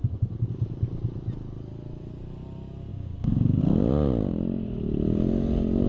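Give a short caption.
Single-cylinder supermoto motorcycle engine idling low and choppy.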